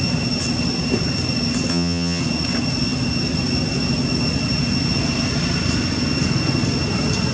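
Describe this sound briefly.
Steady rushing background noise with a constant high-pitched whine over it.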